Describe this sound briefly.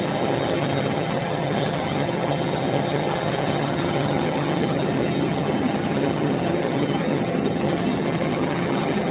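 Steel mill roller table running, carrying hot steel billets over motor-driven rollers: a loud, steady metallic rumble and screech with steady electric hum tones.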